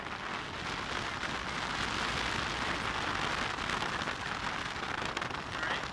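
Steady rush of wind over the microphone from riding in the open bed of a moving pickup truck, with the truck's road noise underneath.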